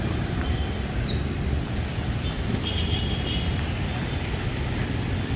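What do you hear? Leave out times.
Street traffic noise: a steady low rumble of cars and vans running along the avenue.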